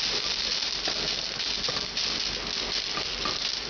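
Shrimp and fish stock sizzling and crackling in a hot pot as it deglazes the dry potato curry stuck to the bottom, with a spatula stirring and scraping through it.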